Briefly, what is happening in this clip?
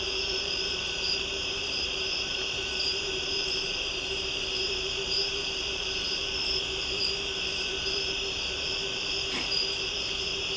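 Night-time insect chorus of crickets and katydids: steady, dense trilling.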